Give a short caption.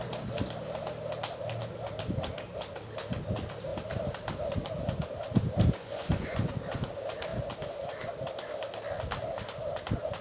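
Jump rope turning continuously through a set of skips.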